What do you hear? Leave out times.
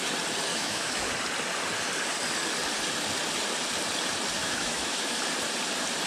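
A small waterfall splashing steadily down a stepped rock cascade into the pool below.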